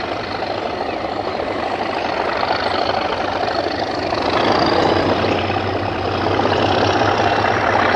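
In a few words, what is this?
diesel locomotive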